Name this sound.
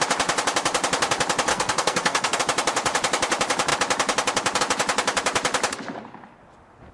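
machine gun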